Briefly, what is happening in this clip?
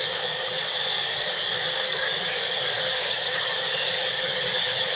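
Steady chorus of forest insects.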